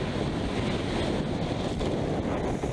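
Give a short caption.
Gale-force wind buffeting the microphone of a small motorboat's action camera, over waves and spray crashing against the hull as the boat runs through rough seas: a loud, steady roar.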